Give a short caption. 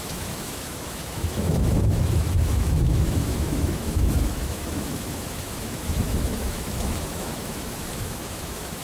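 Heavy rain falling steadily, with rolling thunder.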